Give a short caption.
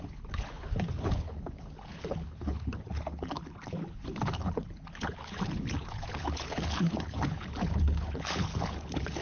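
Wind buffeting the microphone over water slapping against a jetski's hull.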